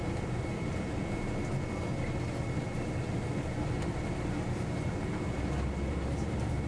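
Bus driving, heard from inside the passenger cabin: a steady low engine and road rumble with a faint, steady high whine above it.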